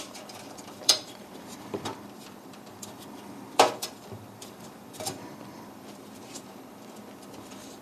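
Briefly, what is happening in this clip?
Thin sheet-metal I/O shield being pressed and snapped into the rear opening of a steel PC case.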